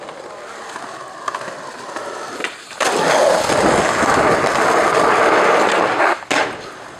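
Skateboard wheels rolling over concrete. About a third of the way in there is a sharp clack of the board, and the rolling turns loud and close for a few seconds. It ends with another sharp clack near the end.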